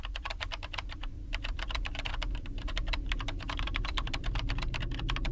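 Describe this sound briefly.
Computer keyboard typing.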